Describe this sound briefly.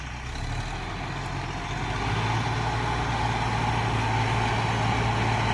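John Deere 5210 tractor's three-cylinder diesel engine running hard as it pulls a subsoiler deep through dry, hard ground.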